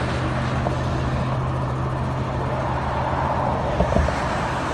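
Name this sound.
diesel locomotive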